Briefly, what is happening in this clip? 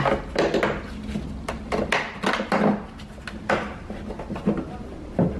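Hard plastic clicking and scraping as bulb sockets are twisted out of the back of a Mitsubishi Mirage tail light housing and its wiring connectors are unplugged, in an irregular series of short clicks.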